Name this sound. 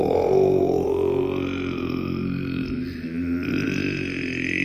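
didgeridoo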